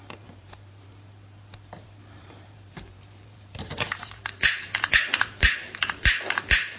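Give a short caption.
Piezo igniter of a long-nosed butane lighter clicking.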